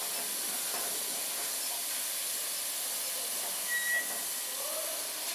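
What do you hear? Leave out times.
Steady hiss of air from a laser cutting machine's running air and exhaust equipment.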